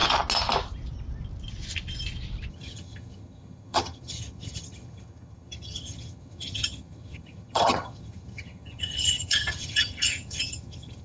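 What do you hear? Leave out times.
Water poured into a small plastic container of rebar rods.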